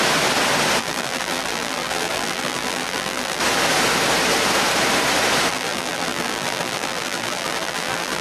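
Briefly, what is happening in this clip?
Steady rushing noise of a fish-processing line at work: conveyors, machinery and running rinse water, with a faint steady high whine.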